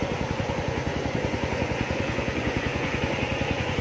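A small engine running steadily at idle-like speed, with an even pulsing beat of about ten a second.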